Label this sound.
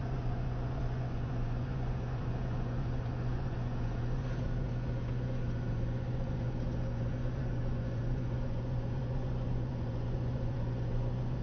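tractor engine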